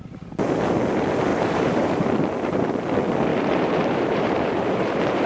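Wind rushing and buffeting over the microphone of a moving motorbike, a loud, steady rushing noise that cuts in abruptly under half a second in, after a quieter moment.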